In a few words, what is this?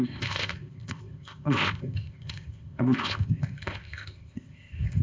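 water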